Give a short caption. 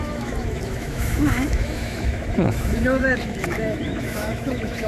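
Water flowing steadily along a wooden gem-mining sluice trough, with children's voices murmuring quietly over it a few times.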